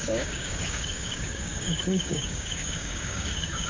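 Night insects such as crickets: a steady high trill, with a lower chirping that comes in short runs of quick pulses.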